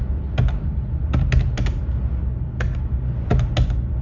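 Calculator keys being pressed one at a time: about eight short, sharp clicks at an uneven pace as a subtraction is keyed in.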